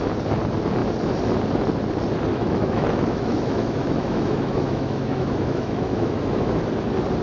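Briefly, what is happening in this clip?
ATV (quad bike) engine running under throttle as the rider drives across open ground.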